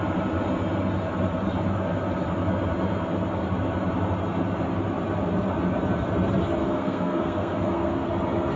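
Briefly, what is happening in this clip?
Leyland Olympian double-decker bus on the move, heard from inside: its diesel engine and drivetrain running steadily under way.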